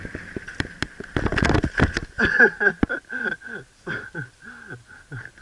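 Mountain bike rattling and rushing down a dirt forest trail, ending in a loud crash about two seconds in. The rider then gives short, falling groans and gasping breaths, about three a second, that fade toward the end.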